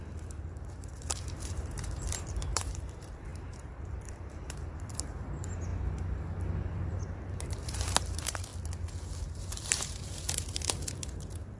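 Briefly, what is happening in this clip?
Handling noise close to the microphone: scattered crackles and clicks over a low steady rumble.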